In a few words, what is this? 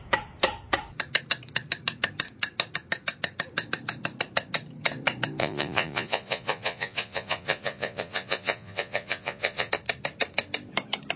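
wood chopping and sawing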